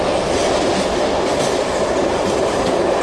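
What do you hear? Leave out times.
SNCF express train running along the track, heard from on board: a steady rumble of wheels on rails with irregular clacks as they pass rail joints and switches.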